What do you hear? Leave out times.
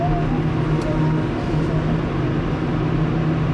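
John Deere loader tractor's engine running steadily, heard from inside the cab.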